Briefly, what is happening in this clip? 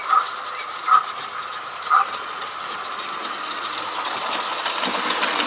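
OO gauge model train running on the layout: a steady whirring rail noise that swells and fades as it goes by.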